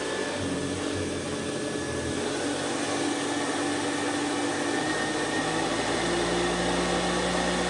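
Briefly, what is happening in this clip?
Hoover Convertible model 1010 upright vacuum cleaner running steadily while pushed over a carpeted rug, its motor freshly serviced.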